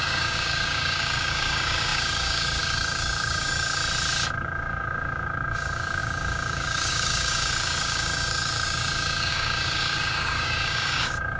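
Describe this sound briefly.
Iwata gravity-feed airbrush spraying paint.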